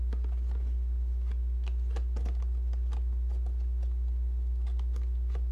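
Fingernails picking and scratching at a stubborn sticker on an aluminium beer can: small, irregular clicks and scrapes. A steady low electrical hum runs under it.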